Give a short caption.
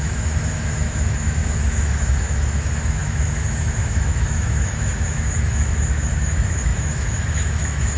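Steady high-pitched insect chorus, crickets or katydids trilling without a break, over a constant low rumble.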